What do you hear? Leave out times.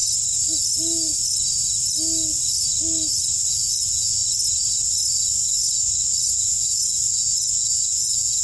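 Night chorus of crickets: a steady high-pitched trill with a slow, even pulse.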